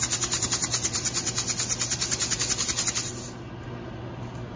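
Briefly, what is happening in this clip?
Plastic bottle of Epsom salt crystals being shaken hard.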